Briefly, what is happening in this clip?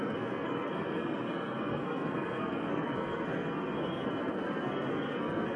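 Jet airliner engine noise.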